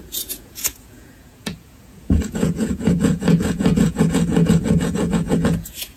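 A small piece of aluminum scraped quickly back and forth across a strip of zinc sheet, a run of rasping scratch strokes, several a second, starting about two seconds in and stopping about a second before the end.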